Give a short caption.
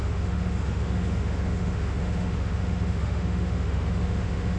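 Stationary Alstom Citadis X05 light rail vehicle humming steadily as its onboard equipment runs while it stands at the platform.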